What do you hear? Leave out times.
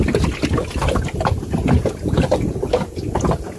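Water slapping and splashing against the hull of a small boat moving across floodwater, with gusty wind buffeting the microphone. There are uneven low thumps and no steady engine tone.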